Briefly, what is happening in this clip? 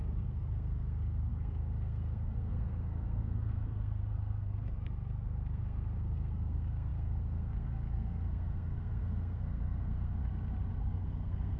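2022 Honda Grom's 124 cc single-cylinder engine running under way, with heavy wind rumble on the microphone.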